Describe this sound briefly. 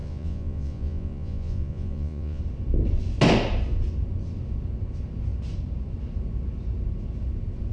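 SCA heavy-combat rattan sword striking a wrapped pell post: three pairs of sharp whacks.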